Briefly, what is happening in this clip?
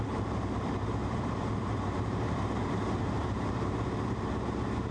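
Ag Cat agricultural biplane's engine running at a steady speed, a loud, even drone with no change in pitch.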